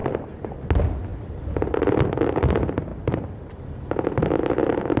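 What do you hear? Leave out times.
Large aerial fireworks display.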